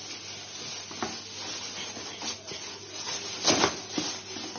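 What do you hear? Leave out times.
Clear plastic wrapping crinkling and rustling as a new shoe is unwrapped and handled, with a couple of louder crackles.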